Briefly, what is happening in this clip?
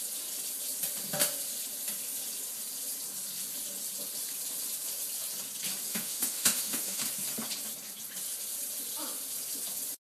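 Kitchen faucet running steadily into a stainless-steel sink, with a few short, sharp sounds over the rushing water.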